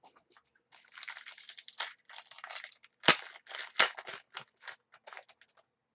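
Wrapper of a trading-card pack crinkling and tearing as it is ripped open by hand, with one sharp crack about halfway through.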